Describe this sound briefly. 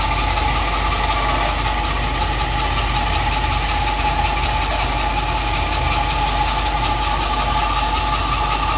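Bandsaw running and resawing a small block of Sabah ebony (Diospyros durionoides), the blade cutting steadily through the dense wood; a steady machine hum with a few held whining tones.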